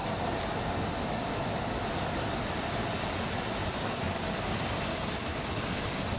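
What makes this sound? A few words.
cicadas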